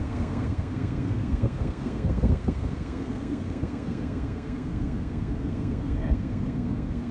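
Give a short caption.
Wind rumbling on the microphone on the open deck of a motor sightseeing boat, over the boat's engine and churning sea water.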